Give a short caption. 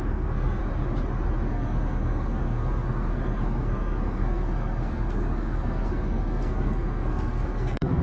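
Steady low drone of cabin noise aboard an Airbus A380 in cruise: engine and airflow noise heard inside the cabin.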